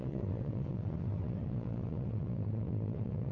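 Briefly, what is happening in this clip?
Motorcycle and scooter engines in a convoy, running steadily as the riders slow and wait at a red light: an even low engine rumble with traffic around.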